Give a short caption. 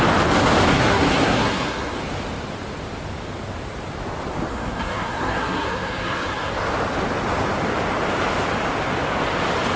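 Ocean surf breaking on a shore.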